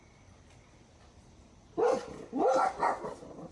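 A dog barking: three barks in quick succession about two seconds in, then two more near the end.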